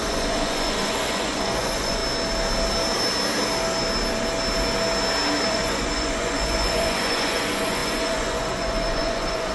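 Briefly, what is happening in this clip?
Bagless upright vacuum cleaner running steadily as it is pushed back and forth over an area rug, its motor giving a constant whine over a steady rush of air.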